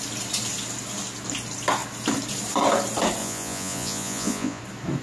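Kitchen tap running into the sink for about four and a half seconds, then shut off. Four sharp clinks and knocks of dishes land in the middle of it.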